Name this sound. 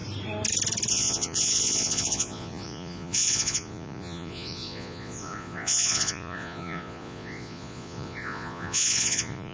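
songbird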